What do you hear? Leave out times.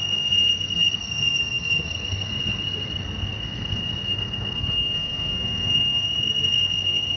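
Norfolk Southern intermodal train's double-stack well cars rolling past: a steady low rumble of steel wheels on rail.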